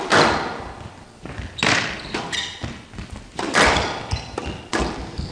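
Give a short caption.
Squash ball struck hard by rackets and smacking off the court walls during a rally.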